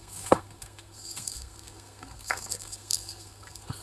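Small clicks and light rustling from hands handling tools and a phone on a repair bench, the loudest a sharp click about half a second in, over a steady low electrical hum.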